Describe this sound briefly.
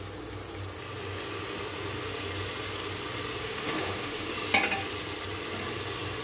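Onion-tomato masala frying and sizzling in an aluminium pressure cooker, with a few scattered clinks of a steel ladle.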